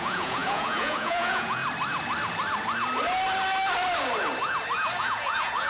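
A siren yelping, its pitch sweeping rapidly up and down about four times a second, over a steady background din. About three seconds in, a lower tone is held for about a second and then slides down.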